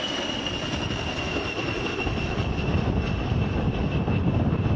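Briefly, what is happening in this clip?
Wind buffeting the microphone, with a passing jet aircraft's high engine whine that holds steady.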